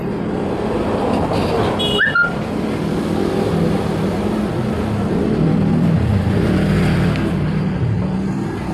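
Low background rumble that swells over several seconds and slowly fades, with a short, loud, high-pitched chirp about two seconds in.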